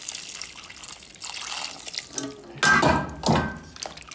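Hot water being poured into a cooking pot of soaking chiles, splashing and pouring. About three seconds in, a sudden louder splash and clatter.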